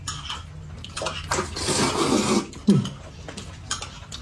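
Noodles slurped noisily from a paper cup: a few short wet slurps and one longer slurp lasting over a second, in the middle.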